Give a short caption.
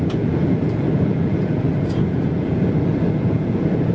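Jet airliner cabin noise heard from a window seat beside the wing during the climb: a steady rush of the turbofan engines and airflow over a low hum.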